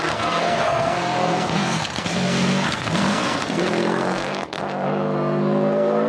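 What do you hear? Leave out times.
Rally cars driven flat out on a stage, engines revving hard up and down through gear changes.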